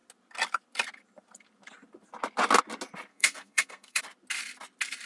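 Irregular clicks, knocks and short scrapes of hands working in a rat cage: the wood-shaving bedding is shuffled and plastic cage accessories, such as the litter pan, are picked up and set down.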